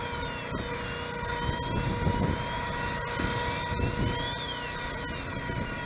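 Steady engine-driven drone with a high, even whine, typical of a firefighters' smoke-ventilation fan running at a building entrance, swelling louder about two seconds in. A higher tone sweeps up and down now and then over it. The sound cuts off abruptly just before the end.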